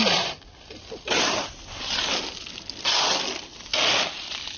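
Shovels digging into a gravel pile and tipping loads into a steel wheelbarrow: a gritty scrape and rattle about once a second.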